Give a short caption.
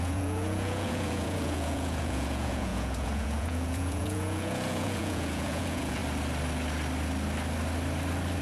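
Bruks wood chipper driven by a Scania diesel engine, chipping brush and small trees fed in by a grapple crane. The engine runs loud and steady, its pitch sagging and recovering several times as loads go through the chipper, over a constant rushing of chipping.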